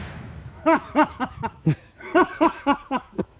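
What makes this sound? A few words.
rifle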